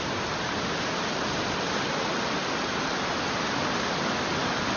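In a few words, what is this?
stream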